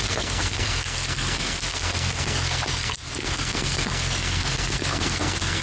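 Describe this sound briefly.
Steady rainfall, with many close individual drops heard within an even rushing wash. The level briefly dips a few times.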